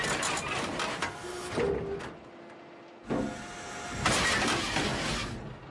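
Excavator bucket smashing a metal bus bench again and again: several sudden crashing, crunching impacts. The excavator's engine and hydraulics run between the blows.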